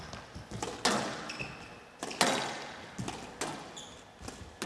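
Squash rally: the ball cracks off rackets and walls in four loud strikes about a second and a quarter apart, with lighter knocks between them and brief high squeaks of court shoes.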